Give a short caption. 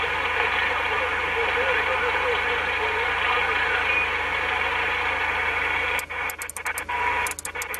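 Receiver audio from a CB transceiver in USB single sideband on the 27 MHz band: garbled voices of distant stations over hiss.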